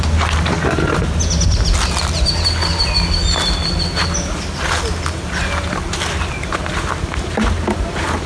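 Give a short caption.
Footsteps through grass as someone walks.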